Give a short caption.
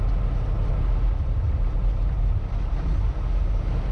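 Cummins diesel flatbed farm truck driving, its engine heard from inside the cab.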